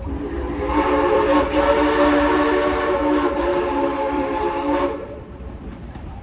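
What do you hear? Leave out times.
Steam locomotive's Bently four-chime whistle blowing a chord of several tones.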